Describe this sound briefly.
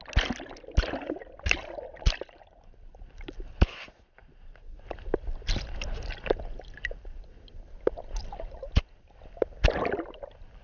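Water sloshing and gurgling around a chest-mounted GoPro submerged on a dog moving through water, with many sharp clicks and knocks scattered throughout.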